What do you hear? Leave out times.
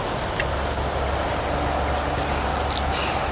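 Insects trilling in a steady, high-pitched chorus.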